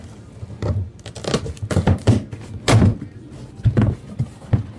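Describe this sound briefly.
Flaps of a large corrugated cardboard box being pulled open and folded back.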